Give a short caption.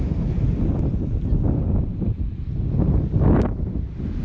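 Wind buffeting a phone's microphone in a loud, uneven rumble.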